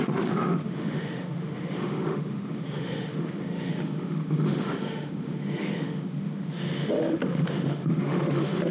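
Hands handling a freshly caught flounder and the soft-plastic lure, unhooking it: soft rustles and a few small clicks, busier from about six and a half seconds in, over a steady low background noise.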